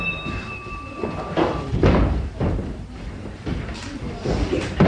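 A wrestling ring bell struck once, ringing for about two seconds as the round gets under way, followed by three heavy thuds of bodies hitting the ring canvas.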